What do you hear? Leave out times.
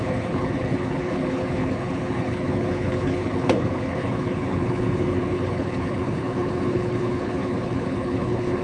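LeBlond Regal servo-shift engine lathe running under power, its spindle turning: a steady, smooth hum of the headstock gearing with a few steady tones in it. A few short sharp clicks sound scattered through.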